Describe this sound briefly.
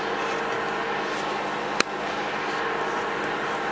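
Steady machine hum, like a fan or air conditioner.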